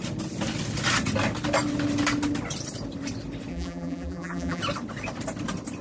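Paper towel wiping across a pane of window glass: many short, faint rubbing strokes.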